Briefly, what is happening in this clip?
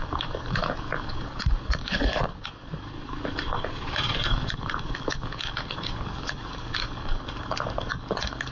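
Raindrops striking the action camera's housing: dense, irregular sharp clicks and taps over the low steady rumble of the Yamaha Serow 225's single-cylinder engine and the wind.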